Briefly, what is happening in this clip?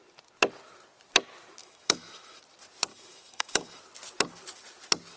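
Gränsfors Bruks Mini Hatchet chopping into a log.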